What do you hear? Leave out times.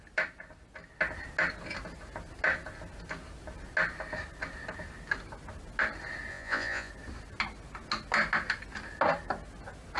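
Sharp, irregular clicks and knocks of hard plastic as the housing of a Tacx Flux smart trainer is pressed and fitted into place.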